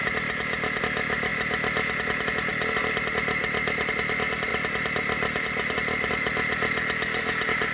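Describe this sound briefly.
Yamaha 5 hp air-cooled outboard engine running steadily.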